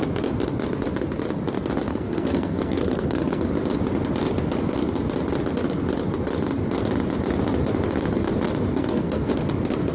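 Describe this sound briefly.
Fireworks barrage: aerial shells bursting and crackling in rapid succession, so many reports that they run together into one unbroken din.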